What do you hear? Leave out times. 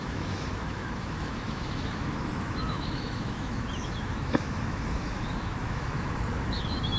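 Outdoor ambience: a steady low rumble with birds chirping.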